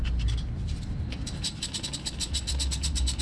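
Socket ratchet clicking in a rapid, even run from about halfway through, as it tightens the oil strainer plug on a motorcycle engine during an oil change. Before that, a few light clicks and a low rumble of hands handling the plug.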